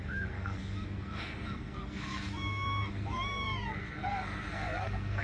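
Short, high-pitched animal calls: a string of brief chirping whines, with two longer arched calls about two and three seconds in.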